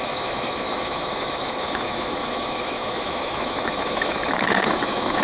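Steady road and engine noise of a car driving, heard from inside the cabin, with a brief clatter about four and a half seconds in and a shorter one near the end.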